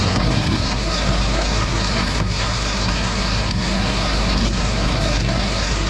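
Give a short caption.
Log splitter's small engine running steadily under load.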